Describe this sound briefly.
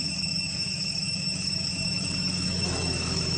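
A steady, high-pitched drone of insects over a constant low rumble.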